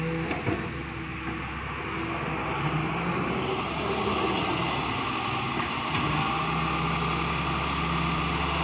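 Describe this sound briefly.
Daewoo Solar 130 wheeled excavator's diesel engine running steadily as the machine digs and swings.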